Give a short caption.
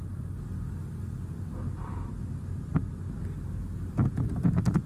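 Computer keyboard typing.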